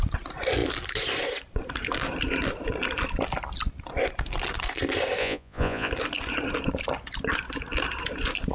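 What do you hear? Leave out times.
Close-miked eating sounds: bites into a chilled peach dessert filled with whipped cream and Nutella, with chewing in between.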